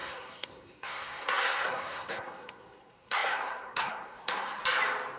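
Long curd knife scraping and knocking against the side of a stainless steel cheese pot while cutting the curd. About six strokes come at uneven intervals, each starting sharply and fading out.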